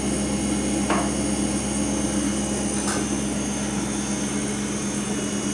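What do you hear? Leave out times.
Okuma VAC spindle drive running on a test rig, giving a steady electrical hum with a high whine.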